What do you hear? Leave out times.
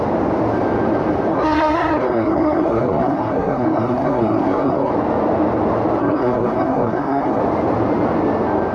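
Loud steady train and station noise from an E257 series 500 electric limited-express train standing at the platform.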